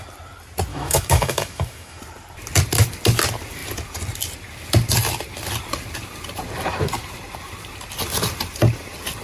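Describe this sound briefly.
A knife cutting and scraping through a large raw grass carp on a wooden cutting board.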